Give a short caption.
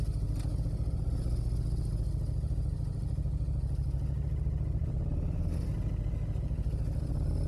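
Yamaha MT-07's 689 cc parallel-twin engine running through an aftermarket muffler with a nearly 4-inch outlet, giving a steady, loud, deep rumble as the bike rolls slowly in traffic.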